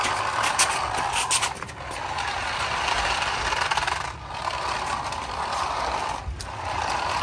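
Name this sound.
RC car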